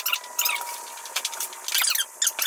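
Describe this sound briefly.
Cardboard box flaps and plastic packaging rustling, scraping and crinkling as an e-bike shipping box is opened and the plastic-wrapped bike is lifted out.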